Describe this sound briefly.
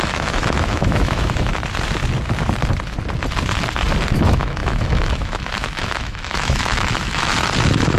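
Heavy rain and strong wind gusts beating on the Hilleberg Akto tent's flysheet, heard from inside, with the fabric flapping in a dense, uneven patter.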